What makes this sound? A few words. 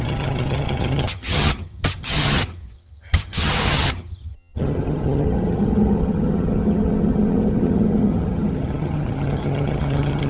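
tractor engine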